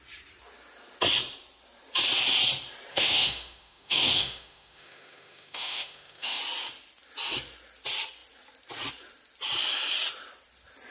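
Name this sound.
spray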